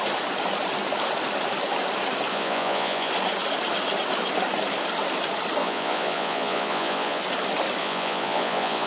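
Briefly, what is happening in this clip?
Steady rushing of a river flowing over stones.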